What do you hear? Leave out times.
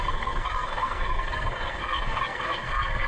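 Gulls calling repeatedly over a steady mechanical drone.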